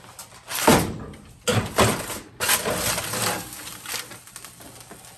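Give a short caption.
A foil-covered metal baking pan being handled and set onto a wire oven rack: crinkling aluminium foil and scraping.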